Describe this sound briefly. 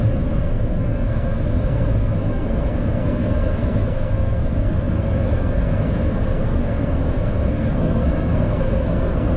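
Steady cockpit noise of a Boeing 737-800 taxiing with its engines running: a low rumble under an even hiss.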